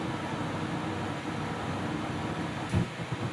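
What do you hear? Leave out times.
Steady, loud machine-like hum and rush.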